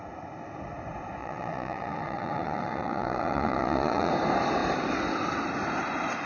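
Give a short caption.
Kingtech K-100 model jet turbine of a radio-controlled Scorpion sports jet at high power on its takeoff roll.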